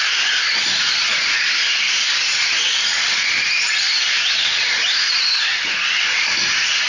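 Several 4WD short course RC trucks racing on dirt: the high-pitched whines of their electric motors rise and fall as they speed up and slow down, over a steady hiss of tyres and loose dirt.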